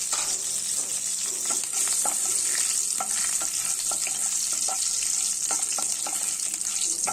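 Whole spices (bay leaves, cinnamon, cloves, cardamom) sizzling in hot oil in a nonstick kadai, tempering before the rice goes in. A wooden spatula stirs them with repeated light knocks against the pan. The sizzle cuts off suddenly near the end.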